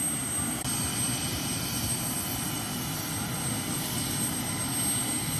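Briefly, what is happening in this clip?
Bell 206 JetRanger helicopter running on the pad before takeoff, its turbine engine giving a steady high whine over the low rumble of the slowly turning rotors.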